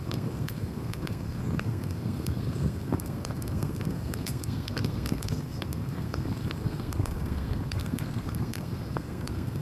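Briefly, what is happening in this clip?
Outdoor forest ambience.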